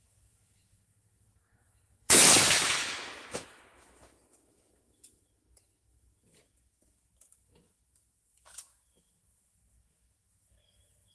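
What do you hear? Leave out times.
Two rifle shots from a DPMS Oracle Panther AR-15 in .223, firing 55-grain full metal jacket rounds.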